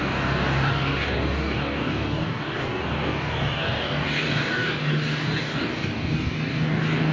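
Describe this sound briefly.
Street traffic: vehicle engines running past.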